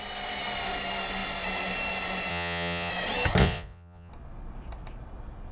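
12-volt cordless drill/driver running steadily, driving a screw through a strip of wood, then stopping with one sharp knock about three seconds in.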